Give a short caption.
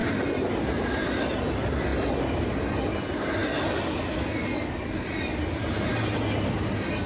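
A train rolling past, its wheels clacking over the rail joints in a steady rhythm.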